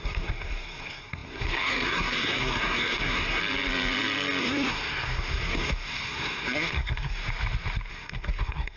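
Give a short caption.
1996 Honda CR250's two-stroke engine revving up and down as the dirt bike is ridden hard over a dirt track, with scattered sharp knocks.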